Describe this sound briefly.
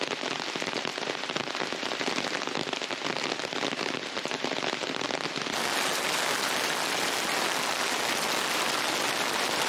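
Heavy rain falling steadily on a tarp overhead and on muddy ground, a dense even hiss with no thunder.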